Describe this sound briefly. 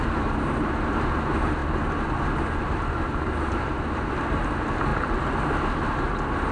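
Steady road noise inside a car driving on a wet highway.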